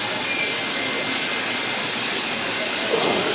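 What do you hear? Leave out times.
Steady hiss of steam from NSW C36 class steam locomotive 3642, standing at the platform.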